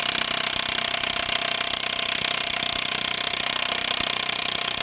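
Cordless impact wrench hammering rapidly and without pause on a car's wheel bolt, with a steady whine under the blows. The bolt is seized and does not come loose under the gun.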